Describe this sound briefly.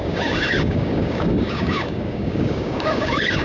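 Wind buffeting the microphone over choppy sea water around a small boat.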